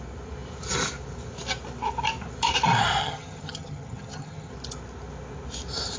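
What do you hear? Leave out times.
A person eating porridge: a metal spoon clicking and scraping against the bowl, with mouth sounds of eating, in short scattered bursts.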